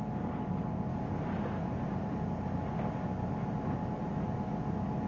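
A steady machine hum with a few held tones, under faint rustling of a heavy canvas simulated spacesuit as it is stepped into and pulled up.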